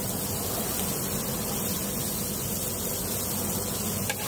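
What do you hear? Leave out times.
Chopped vegetables and masala sizzling in a steel pan.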